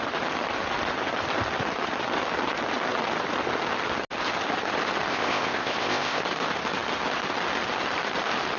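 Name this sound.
rain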